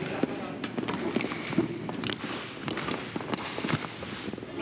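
Irregular sharp knocks and thuds of play on a hard surface over a murmur of voices; just before the end a loud, long whistle blast cuts in, the loudest sound here.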